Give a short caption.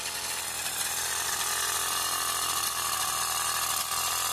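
Small two-stroke engine of a 1956 Husqvarna Novolette moped running on a stand with its rear wheel lifted.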